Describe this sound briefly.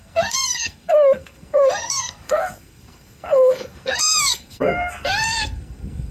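Newborn kitten mewing over and over in short, high-pitched cries that rise and fall, coming in quick runs, with a few shorter, lower mews among them.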